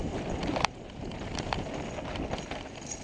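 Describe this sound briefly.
Mountain bike rolling fast down a dirt singletrack: tyres running on dirt and the bike rattling over the rough trail.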